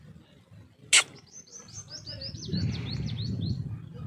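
A single sharp click about a second in, then a small bird singing a quick run of high, repeated chirps, about four to five a second, over a low rumble.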